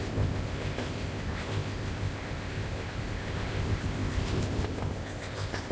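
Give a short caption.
CSX freight train's open-top hopper cars passing at speed: a steady low rumble of steel wheels on the rails, with scattered clicks.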